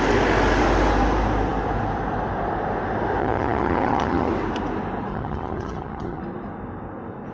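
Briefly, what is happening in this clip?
Rushing street noise of road traffic, heard on a moving skater's action camera.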